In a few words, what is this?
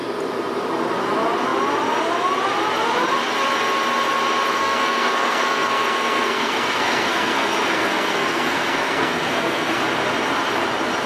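lathe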